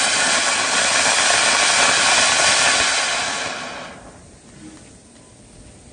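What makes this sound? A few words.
firework fountain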